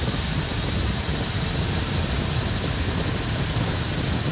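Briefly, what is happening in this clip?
Wind buffeting a camera's microphone held out of a car moving at highway speed: a steady, loud low rumble with road noise underneath.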